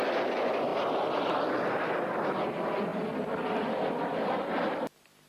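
Aircraft flying overhead: a loud, steady engine rush mixed with wind on the microphone. It cuts off suddenly about four and a half seconds in, leaving faint steady tones.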